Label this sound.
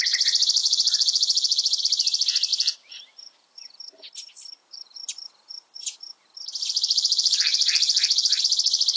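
chipping sparrow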